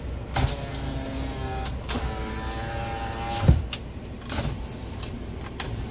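Power window motors of a 2008 Daihatsu Terios whining as the door glass runs twice, the second run ending with a sharp knock as the glass reaches its stop, followed by a few clicks; the windows are working normally.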